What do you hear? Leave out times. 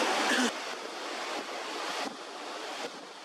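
Wind blowing across the microphone over the rush of sea water, a steady roar of noise with no voices.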